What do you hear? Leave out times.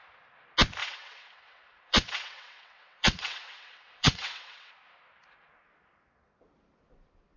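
Twelve .22 Long Rifle shots.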